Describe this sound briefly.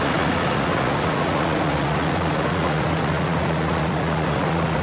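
Steady drone of running machinery, with a constant low hum under an even noise.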